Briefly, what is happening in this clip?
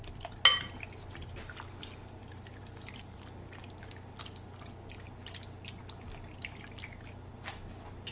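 Chopped chicken being mixed with vinegar in a bowl.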